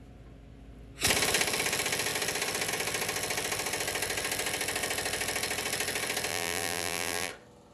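Pneumatic impact wrench hammering on the 3/4-inch grade 8 bolt of a bushing press tool. It starts about one and a half seconds in, runs steadily for about six seconds and cuts off suddenly. The owner is unsure whether it is turning the bolt at all.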